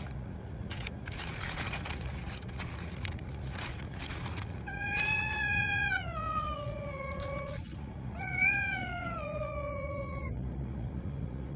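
A cat meowing twice, two long drawn-out meows that each fall in pitch, the first starting about halfway through. Before them there is rustling, with a low steady hum underneath.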